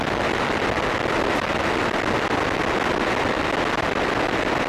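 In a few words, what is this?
ultralight aircraft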